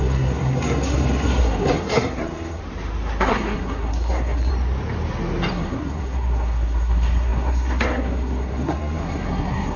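Semi-truck's diesel engine running with a steady low rumble, with several sharp knocks or rattles at intervals.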